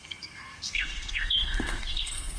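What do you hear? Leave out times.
Birds chirping with many short, quick calls.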